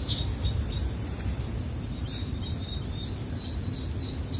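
Outdoor ambience: a steady high insect drone with a few faint bird chirps over a low rumble.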